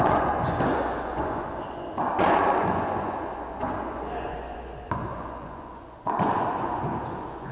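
Racquetball rally: the hollow rubber ball smacked by racquets and off the court walls, about six sharp hits one to two seconds apart. Each rings on in the echo of the enclosed court.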